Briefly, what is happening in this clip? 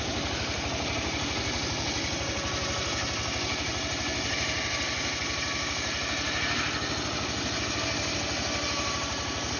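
Engine-driven homemade circular saw bench running steadily, its blade ripping a wooden plank.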